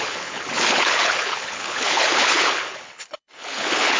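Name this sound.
lake waves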